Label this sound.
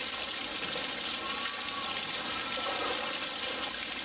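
water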